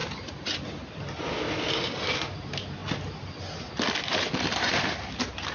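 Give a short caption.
Plastic fish-transport bags crinkling as they are handled and pulled from a cardboard box.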